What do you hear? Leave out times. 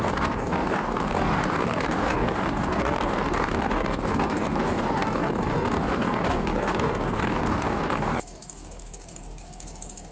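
Gree air conditioner condenser fan, a 16-inch blade on its motor, running at full speed.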